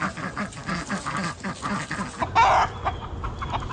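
A flock of chickens and ducks calling: a rapid run of short clucks and calls, about four a second. About two and a half seconds in, it gives way to one louder, rougher burst of sound.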